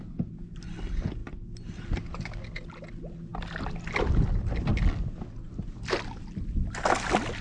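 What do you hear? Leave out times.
Sounds of a fishing boat on the water.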